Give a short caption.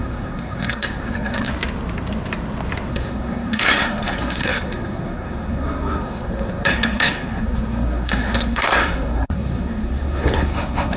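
Irregular small clicks, knocks and clatter of a scale model Ford F-150 pickup being taken apart by hand.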